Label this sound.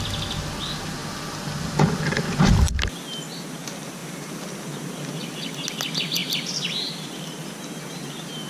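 songbird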